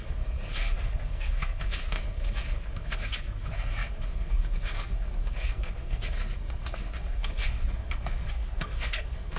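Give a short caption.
Irregular small clicks and taps of a metal hex key turning out screws and knocking against a chainsaw's plastic cover housing, over a steady low hum.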